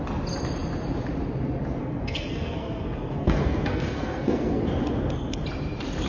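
Table tennis rally: the plastic ball clicking off the rackets and the table in quick succession, with scattered clicks of play from neighbouring tables.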